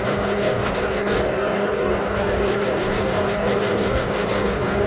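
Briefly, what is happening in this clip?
A sanding stick rubbing along the seam of a plastic model car tire, a steady light scratching of small strokes. A faint steady hum sits underneath.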